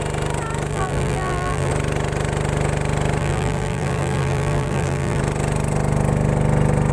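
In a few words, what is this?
boat engine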